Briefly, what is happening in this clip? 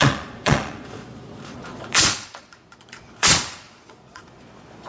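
Hammer driving nails into wooden wall framing and blocking.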